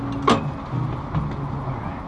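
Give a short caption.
Outboard motor running at low idle, a steady low hum.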